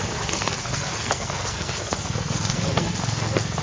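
Rain falling steadily on wet ground and leaves, with many scattered sharp drop ticks over a steady low hum.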